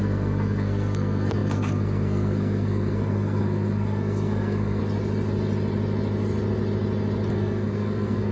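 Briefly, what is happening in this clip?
1995 Honda Civic EG3's D13B2 carbureted four-cylinder engine running at a steady fast idle just after a cold start, heard from inside the cabin.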